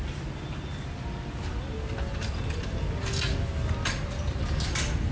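Busy city street ambience: a steady low rumble of traffic and urban background, with a few sharp clicks or taps in the second half.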